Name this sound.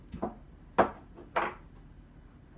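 canister lid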